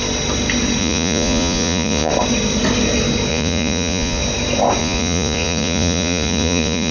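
Two short gulps of tea being sipped and swallowed from a mug, about two and a half seconds apart, over a steady low room hum.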